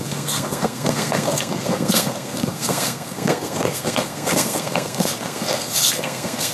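Comforter and bedding rustling and scuffling as a chihuahua rolls and rubs itself on them after a bath, with irregular short scrapes and crackles.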